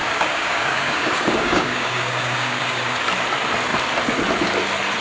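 Beef nihari meat with spice paste and onion sizzling in a large pot, a steady hiss with scattered light clicks. A faint low hum runs beneath.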